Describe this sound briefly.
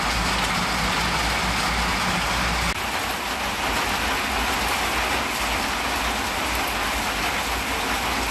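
Steady rain falling, a dense even hiss with a low rumble underneath.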